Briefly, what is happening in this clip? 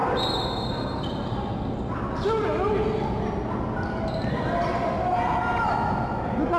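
A basketball game in a gym.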